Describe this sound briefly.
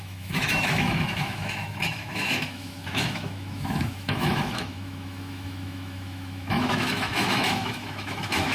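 Komatsu crawler excavator working: its diesel engine runs with a steady low hum while the bucket scrapes and shifts stony soil.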